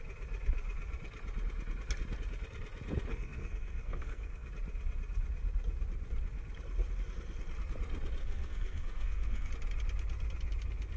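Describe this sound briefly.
Engine of a small bamboo-outrigger fishing boat running steadily, a low pulsing rumble, with water rushing along the hull.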